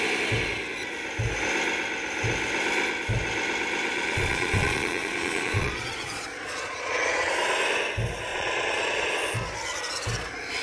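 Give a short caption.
Small electric motors of a 1/14-scale RC CAT excavator whining as the boom, arm and bucket move. The pitch rises and falls in long sweeps, stopping and restarting several times, with quick low knocks of the gearing throughout.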